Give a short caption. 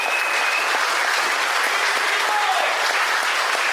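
An audience applauding steadily, a room full of hands clapping.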